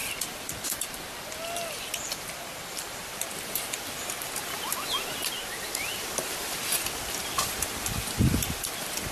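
Knife cutting raw chicken on a wooden chopping block: faint, scattered sharp clicks and taps of the blade, with a dull knock about eight and a half seconds in. A few faint bird chirps in the background.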